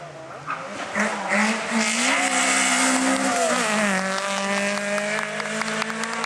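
Rally car engine approaching and driving past at speed. The revs rise and dip with gear changes, then are held high and steady. A run of sharp clicks comes in the last couple of seconds.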